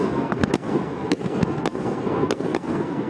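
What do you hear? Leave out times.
Two Mars Pyrotechnics Jekyll & Hyde 49-shot firework cakes firing together.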